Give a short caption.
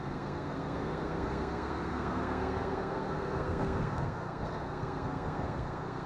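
A motorcycle engine running, with road and wind noise, while riding at low speed behind a pickup truck.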